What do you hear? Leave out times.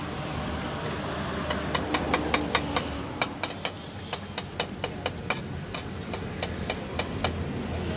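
Metal spatula tapping and scraping on a flat metal frying pan while eggs are worked in it.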